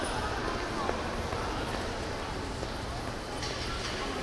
In der Einkaufspassage. Klänge von Menschen die auf dem Steinboden gehen. Vorbeigehen an verschiedenen Ladenlokalen. Der Hallraum der hochreflektiven Stein und Glass Architektur.
Inside the shopping gallery. people walking on the stone floor, passing by several open stores. the reverb of the high reflecting glass and steel roof.
Projekt - Stadtklang//: Hörorte - topographic field recordings and social ambiences
Essen, Germany, May 2011